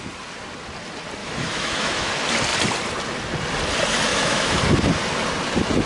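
Sea waves washing over a rocky, stony shore, the surf's hiss swelling and easing, with gusts of wind buffeting the microphone.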